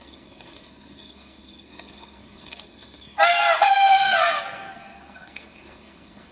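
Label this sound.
elephant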